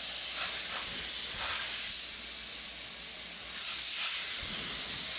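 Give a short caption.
Iwata HP-CS Eclipse gravity-feed airbrush spraying paint: a steady hiss of air and paint from the nozzle, with a few short surges in the hiss.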